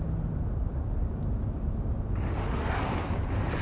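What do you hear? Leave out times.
Steady low rumble of a car's interior with traffic outside.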